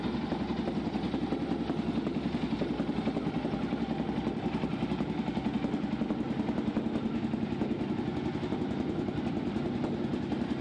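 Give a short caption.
Yamaha XT660X single-cylinder engine running at idle through a handmade exhaust, a steady, rapid pulsing beat.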